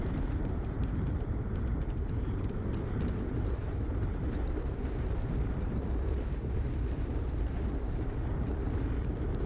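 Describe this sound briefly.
Wind buffeting a handlebar-mounted GoPro microphone on a road bike moving at about 25 to 28 mph: a steady, heavy low rumble.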